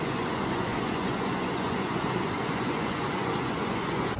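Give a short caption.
Shallow mountain river rushing over rocks, an even hiss of running water.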